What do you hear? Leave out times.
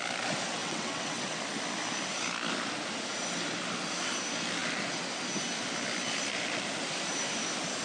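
Radio-controlled helicopter flying aerobatics.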